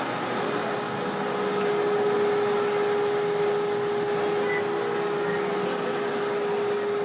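Busy exhibition-hall background noise with a steady whine running under it; near the end the whine drops in pitch and stops, like a small electric motor winding down.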